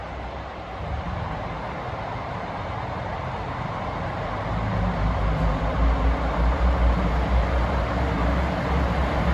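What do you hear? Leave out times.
Three-car set of KiHa 120 diesel railcars pulling in and passing close.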